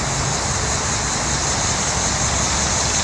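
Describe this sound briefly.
Mega Moto 105cc mini bike's small single-cylinder four-stroke engine running steadily as it is ridden, a low hum under an even hiss.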